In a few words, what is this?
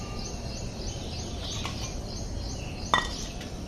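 chirping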